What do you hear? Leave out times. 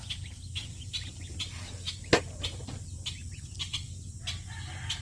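A flock of two-day-old Welsh Harlequin ducklings and a White Chinese gosling peeping.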